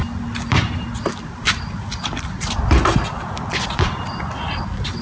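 Basketball bouncing on a concrete driveway, about five separate bounces roughly a second apart.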